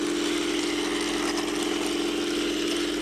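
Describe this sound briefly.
Henglong RC Walker Bulldog tank driving over grass and dirt, its sound unit playing a simulated tank engine together with the noise of its drive and tracks.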